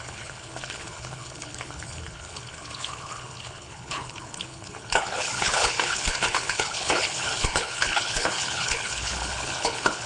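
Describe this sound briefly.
Sliced onions with coriander and mint sizzling in hot oil in an aluminium pressure cooker.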